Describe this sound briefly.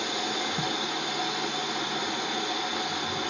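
Steam locomotive letting off a steady, loud hiss of steam.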